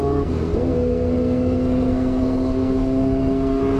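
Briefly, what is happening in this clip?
Honda CBR 600RR inline-four running through a straight-pipe exhaust, heard from the rider's seat on the move. The engine note holds fairly steady.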